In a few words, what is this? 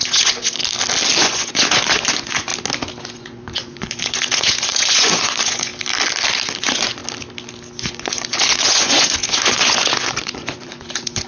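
foil wrapper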